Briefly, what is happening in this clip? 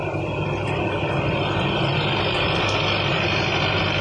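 Heavily loaded trucks passing on a rain-soaked road.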